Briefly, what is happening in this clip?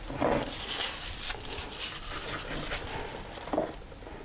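Paintbrush working oil paint, the bristles rubbing in short, irregular strokes.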